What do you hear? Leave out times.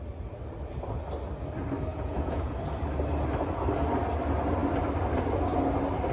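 Singapore MRT C151B train departing and accelerating past.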